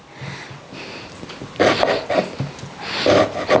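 Kitchen knife cutting through a large raw onion on a wooden cutting board: two short cuts, about two seconds in and again a little past three seconds, the first ending in a knock of the blade on the board.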